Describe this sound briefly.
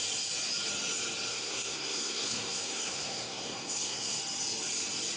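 Plastic film squeezer (screw-press dewatering machine) and its feed conveyor running: a steady, harsh rasping noise with a faint hum of tones underneath and loudness that wavers a little.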